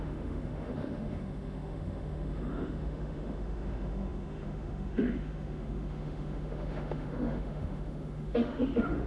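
Coughs and throat-clearing from a seated congregation in a crowded room: one cough about five seconds in and a quick cluster of coughs near the end. Under them runs low murmuring and a steady hum.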